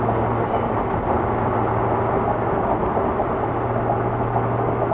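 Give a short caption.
Steady road noise inside a car cruising on an expressway at highway speed.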